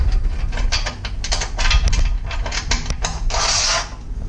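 Eye bolt on its channel nut sliding along the slotted track of a Rhino-Rack Pioneer roof-rack platform: a run of quick metallic clicks and rattles, with a longer scrape about three and a half seconds in.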